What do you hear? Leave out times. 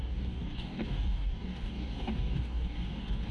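Inside a car driving on a wet road in the rain: a steady low rumble of engine and tyres on wet tarmac.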